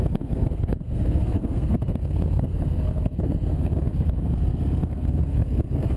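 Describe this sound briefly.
Kawasaki Vulcan Voyager VN1700's V-twin engine running at steady cruising speed, with wind buffeting the microphone throughout.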